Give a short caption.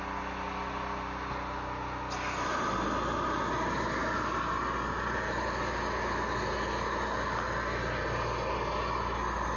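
A 13-horsepower high-pressure drain jetter running steadily.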